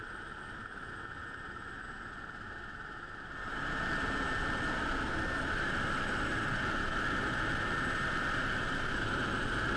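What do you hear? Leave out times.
Super Puma helicopter's turboshaft engines spooling up, a whine rising slowly in pitch with a few clicks.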